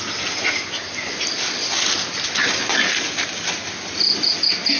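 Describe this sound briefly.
A small dog and a cat play-fighting, heard as scattered short scuffles and the dog's brief yips and growls.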